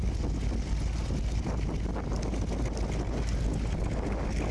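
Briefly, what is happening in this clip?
The twin Pratt & Whitney Wasp Junior radial engines of a Lockheed 12A Electra Junior running as it banks and passes overhead in flight.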